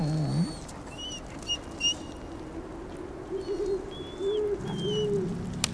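Dogs whining: short high-pitched cries and a falling whine at the start, over a lower drawn-out wavering whine; a sharp click near the end.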